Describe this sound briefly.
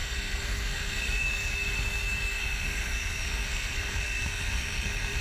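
Phantom X1 ultralight's engine and propeller running steadily in cruise flight.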